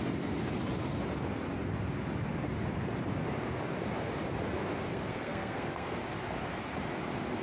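Pacific surf breaking and washing up over a pebble beach, a steady rushing noise, with wind buffeting the microphone.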